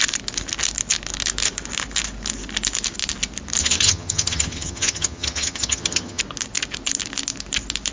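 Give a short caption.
Long acrylic nails picking and scratching through hair close to the microphone: a quick, fine crackle of scratches and rustles that thickens and thins in waves.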